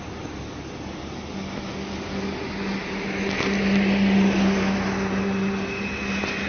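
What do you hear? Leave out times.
A motor vehicle passing by.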